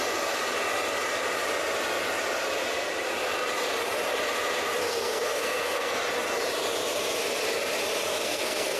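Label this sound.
hair dryer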